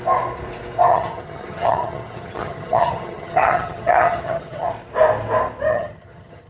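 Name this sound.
dog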